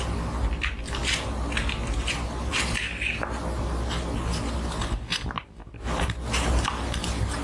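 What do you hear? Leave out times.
Pen writing on a paper herbal-medicine envelope: short, irregular scratchy strokes of the nib on paper, close-miked.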